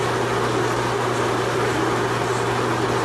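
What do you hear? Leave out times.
Battered green tomato slice frying in hot oil: a steady sizzle with a few faint pops, over a constant low hum.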